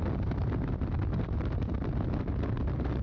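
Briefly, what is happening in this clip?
Caterham Super 7 driven at speed, its engine running under load, heard from the open cockpit with heavy wind buffeting on the microphone.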